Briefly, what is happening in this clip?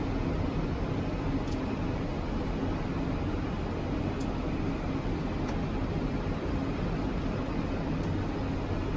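Steady rumble of airflow and engines heard inside an Airbus airliner's cockpit in flight, with a faint steady hum. The aircraft is on its approach to landing.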